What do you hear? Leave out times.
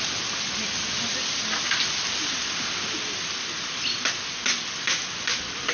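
Steady background hiss.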